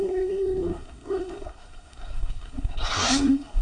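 A voice holding long, steady low notes, with a short hiss about three seconds in.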